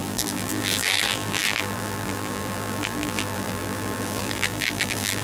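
Short rustling bursts about a second in, then a quick run of light clicks near the end from a small dog's claws on a tile floor, over a steady low hum.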